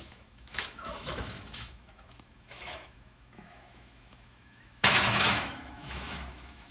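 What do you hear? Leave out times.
Oven door being opened and a glass baking dish going onto the wire oven rack: a few short scrapes and knocks.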